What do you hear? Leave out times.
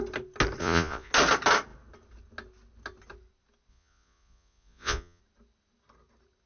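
Metal-on-metal knocks and clanks as antique limb clippers are worked against a steel bench vise.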